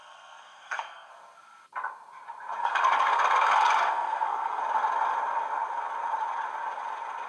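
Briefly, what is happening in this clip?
Coastal DCC Class 37/0 sound file played through two small megabass speakers in a Bachmann Class 37 model: the diesel engine start-up sequence.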